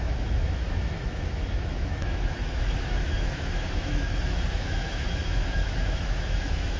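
Steady low rumble of a large car ferry under way, its engines and machinery droning through the hull inside the ship.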